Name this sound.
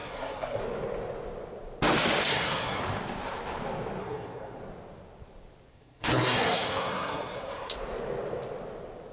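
rifle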